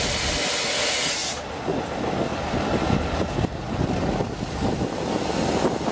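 ДМ62 diesel locomotive's two-stroke diesel engine running under load as the train pulls away, with a low rumble and wheel and rail noise. A loud burst of compressed air hisses near the start for about a second and a half.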